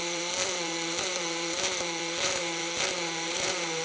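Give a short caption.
Pulsed MIG welding arc on aluminium with AlMg filler wire, giving the steady hum typical of pulse-controlled droplet transfer, its pitch wavering slightly and regularly, with a faint crackle.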